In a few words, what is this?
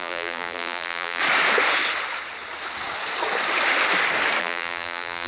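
waves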